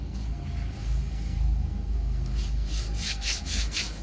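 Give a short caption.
Hands rubbing together, a dry swishing in spells of quick strokes.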